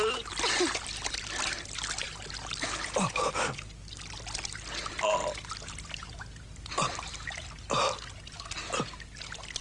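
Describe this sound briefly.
Water splashing and dripping.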